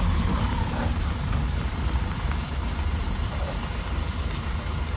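City bus's brakes squealing in a high, thin tone that starts suddenly and sinks slowly in pitch as the bus slows to a stop, over the steady low rumble of the bus's engine and tyres.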